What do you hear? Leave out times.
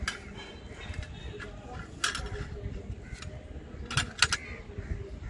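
Kitchen knife cutting through dragon fruit on a plastic plate.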